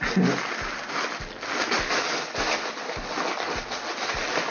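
Clear plastic bag crinkling as a plush Pokéball is handled and unwrapped in it, with soft low thumps repeating evenly a little under twice a second underneath.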